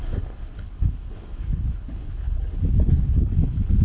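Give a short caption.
Wind buffeting the microphone in uneven gusts, with scattered footsteps and knocks on the rig's metal decking and stairs.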